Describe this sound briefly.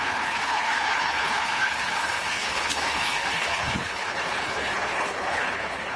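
Steady running noise of a moving type 156A passenger coach heard from inside the carriage: wheels on rails and air noise, with a few sharp clicks and knocks.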